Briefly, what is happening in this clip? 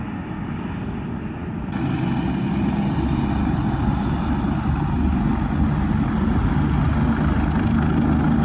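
Medevac helicopter running up on the ground before lift-off: turbine engine whine and rotor beat with a steady low hum, getting steadily louder as the rotor comes up to speed.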